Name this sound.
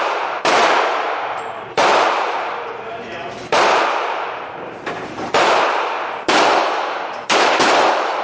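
gunshot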